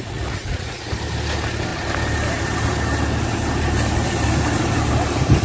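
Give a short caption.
A low, steady engine rumble.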